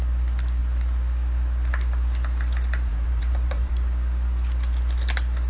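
Computer keyboard keys clicking in short, scattered runs as code is edited, over a steady low electrical hum.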